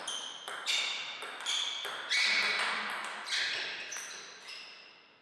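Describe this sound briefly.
Table tennis rally.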